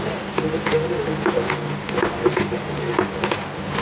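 A wooden spoon knocking and clicking against a cooking pot and plate as koftas are slid one by one into the gravy: about ten sharp, irregular taps over a steady low hum.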